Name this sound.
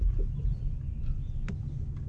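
wind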